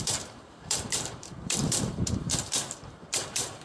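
Sharp clacking knocks in quick pairs, about one pair every 0.8 s, five pairs in all, over a low rumble.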